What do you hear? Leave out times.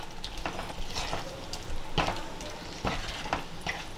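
A spatula stirring garam masala into thick matar paneer gravy in a non-stick kadhai.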